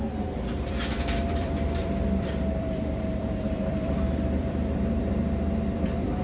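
Mercedes-Benz O345 Conecto city bus running, heard from inside the passenger cabin: a steady low diesel drone with a drivetrain whine that drops in pitch just under half a second in and then holds steady. Interior fittings rattle briefly a second or two in, and a short high beeping comes near the end.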